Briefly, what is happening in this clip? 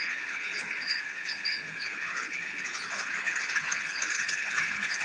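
Battery-powered toy Duncan engine running on plastic track: a steady high motor whir with the light rattle and clicking of its wheels and slate trucks.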